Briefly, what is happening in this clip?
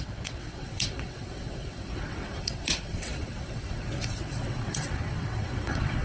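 LEGO bricks clicking as gloved fingers press plastic plates and brackets together: a few soft, scattered clicks.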